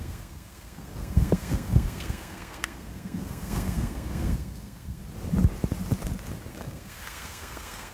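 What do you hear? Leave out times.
Soft makeup brush stroked over the microphone: an uneven run of brushing strokes, heard mostly as a low rumbling swish that swells and fades again and again.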